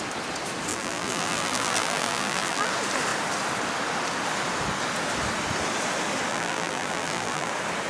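Ocean surf breaking and washing ashore, a steady rushing noise.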